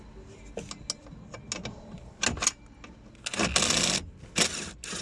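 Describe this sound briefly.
Hand-tool and trim-handling noise: scattered sharp clicks and several short rasping, scraping bursts as a hand tool works on the fasteners of the plastic panel under the dashboard.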